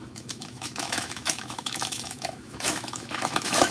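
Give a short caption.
Foil wrapper of a 2020 Panini Prizm football hobby pack crinkling as it is torn open by hand.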